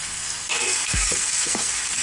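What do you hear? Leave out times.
Strips of beef ham and chillies sizzling in oil in a metal wok while a spatula stirs and scrapes them, with scattered sharp clacks of the spatula against the wok.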